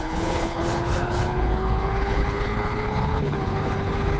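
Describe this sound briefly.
Kawasaki ZX-6R inline-four engine at highway speed.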